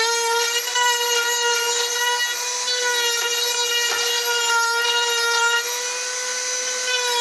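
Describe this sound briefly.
High-speed rotary carving tool running steadily with a high whine while cutting into wood.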